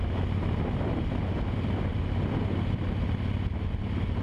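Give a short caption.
Harley-Davidson V-twin engine running steadily at cruising speed, with wind rushing over the microphone.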